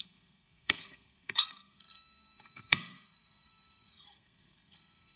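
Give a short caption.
Homemade PI Polonez pulse-induction metal detector sounding through its small speaker.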